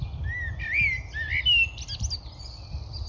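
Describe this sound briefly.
Common starlings calling: whistles sliding up and down.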